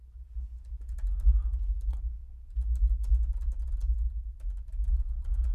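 Typing on a computer keyboard: a quick, uneven run of key clicks starting about half a second in, over a low rumble.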